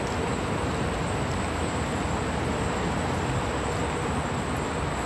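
Steady noise of an open-sided elevated train station platform: an even rumble with a faint steady hum and no distinct events.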